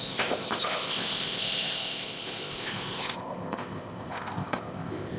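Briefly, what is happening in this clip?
Power tools running in short bursts on a motorcycle assembly line, driving fasteners, over a steady factory hum.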